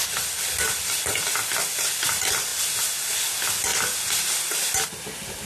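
A spatula stirring chopped vegetables sautéing in oil in a stainless steel frying pan: irregular scrapes and clicks against the pan over a steady sizzle. The stirring stops about four and a half seconds in, leaving the sizzle alone.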